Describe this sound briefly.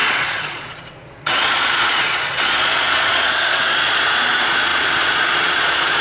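Panasonic 12 V cordless drill/driver's motor and gearbox running on the trigger.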